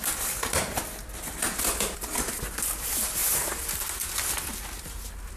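A cardboard shipping box being opened by hand: tape and cardboard flaps crackling and ripping. Then foam packing peanuts and bubble wrap rustle as a wrapped item is lifted out. The result is a run of sharp crackles and scrapes.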